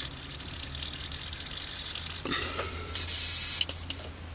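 Airbrush hissing as air is let through, then a louder spray burst of under a second about three seconds in and a shorter one just after: a test spray of freshly loaded acrylic paint to check the flow.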